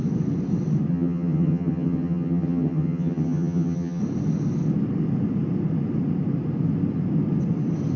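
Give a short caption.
Steady rumble of an Airbus A320-family airliner's jet engines and rushing air, heard inside the cabin on final approach.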